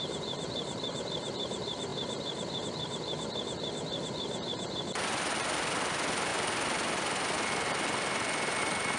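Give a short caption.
Leonardo AW159 Wildcat HMA.2 helicopters flying by: rotor chop with a rapidly pulsing turbine whine.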